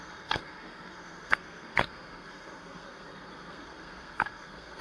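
Small waterfall and stream rushing steadily, with five sharp clicks or knocks at uneven intervals over it.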